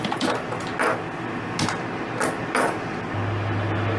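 Keys of a desk calculator being tapped: scattered, irregular clicks. A steady low hum sets in a little over three seconds in.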